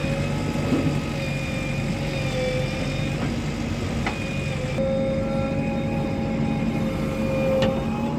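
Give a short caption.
JCB 3DX backhoe loader's diesel engine working under load, with a steady whine that wavers in pitch as the hydraulics move the arm. A few short knocks come from the bucket and soil.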